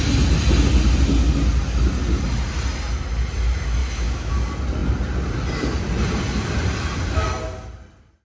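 Freight train cars rolling past with a steady rumble and some faint high wheel squeal, fading out near the end.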